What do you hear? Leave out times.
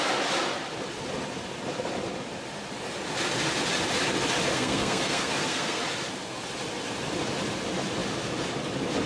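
Tropical-storm wind gusting with driving rain.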